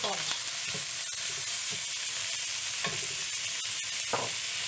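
Prawns, tofu and shallots sizzling steadily in hot oil in a wok while a metal spoon stirs them, with scattered clicks and scrapes of the spoon against the wok.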